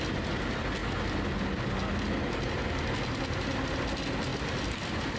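Non-AC bus driving along a town street, heard from inside the cabin: a steady engine drone mixed with road and body noise.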